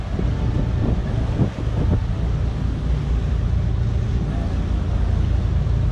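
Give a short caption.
Motorboat running on open water: a steady low rumble of engine and hull, with wind noise on the microphone.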